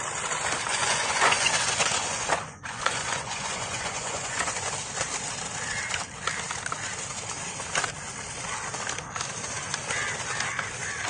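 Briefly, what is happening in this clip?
Small electric RC off-road car driving over dry leaves, dirt and stones: motor whir with the tyres crunching, and occasional knocks as it goes over stones.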